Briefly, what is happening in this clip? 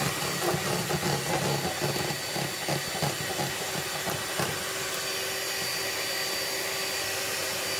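Electric hand mixer on a stand beating eggs and oil into cake batter, its motor running with a steady whine.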